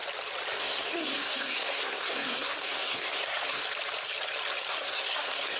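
Steady rushing of water from a waterfall-fed forest stream, an even hiss with no pauses.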